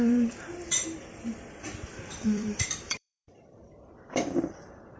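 Metal fork clinking against a plate a few times during eating, the loudest clink about four seconds in.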